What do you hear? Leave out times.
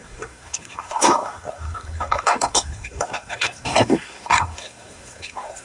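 Kadha being strained from a pan through a metal tea strainer into a ceramic mug.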